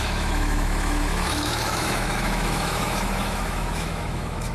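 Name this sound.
tractor engine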